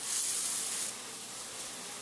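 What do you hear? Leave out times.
Yarn being drawn through crocheted stitches while sewing by hand with a needle: a handful of short, soft rasps scattered through, over a faint steady hiss.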